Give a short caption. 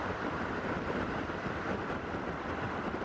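Steady rolling noise of a passenger train running at speed, with wind buffeting the microphone held out of an open coach window. A faint steady whine sits in the noise throughout.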